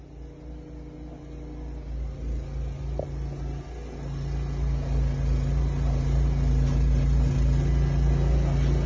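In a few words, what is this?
snowblower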